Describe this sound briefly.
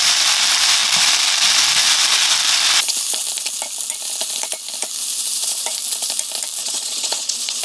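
Sliced pork and onion sizzling in a nonstick frying pan as they are stir-fried with a wooden spatula, with occasional taps and scrapes of the spatula on the pan.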